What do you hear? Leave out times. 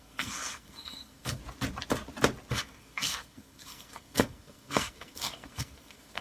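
Silicone spatula stirring and scraping sticky, marshmallow-coated puffed rice around a non-stick frying pan, in irregular short scrapes and rustles.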